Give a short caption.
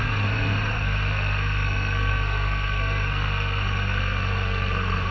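BMW R1200 GS Adventure motorcycle's boxer-twin engine running steadily while riding.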